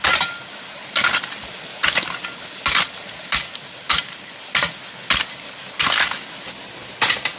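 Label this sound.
knocking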